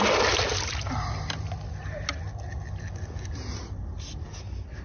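A big fish splashing hard at the water's surface as it is landed in a net, loud for about the first second and then fading into trickling, dripping water with a few small knocks and scrapes.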